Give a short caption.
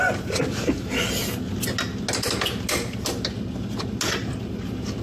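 Small 10 mm hand wrench clicking and tapping against the fuse-box mounting nuts and bracket as they are loosened by hand: scattered sharp metallic ticks.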